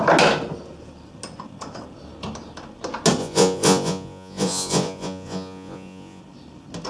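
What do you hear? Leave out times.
Small metal clicks and taps of nuts, washers and hand tools being handled while an earth-cable bolt is refitted to a welder terminal.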